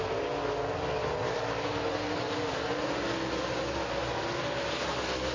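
Dirt super late model race cars' V8 engines running flat out around the track. Several engines blend into one steady drone whose pitch rises and falls gently as the cars circle.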